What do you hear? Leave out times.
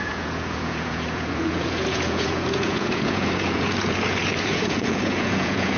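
Mountain bikes riding down a dirt forest trail.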